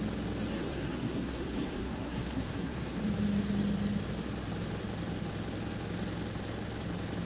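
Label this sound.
truck engine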